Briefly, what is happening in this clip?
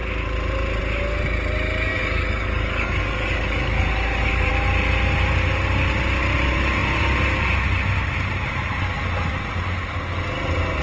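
Racing kart engine at full throttle, its pitch climbing along each straight and dropping back into the corners, several times over, with wind noise on the onboard microphone.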